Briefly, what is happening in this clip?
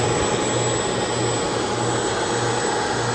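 Cooling fans of an ASTEC AA24520L 3160 W server power supply running steadily.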